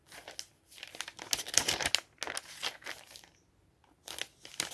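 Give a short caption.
Thin glossy pages of advertising folders being turned and smoothed flat by hand, crinkling and rustling in irregular bursts.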